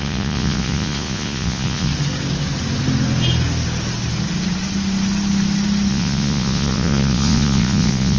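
A steady low engine hum, its pitch shifting slightly and settling a little higher about halfway through, over the faint sizzle of chili sauce simmering in a wok.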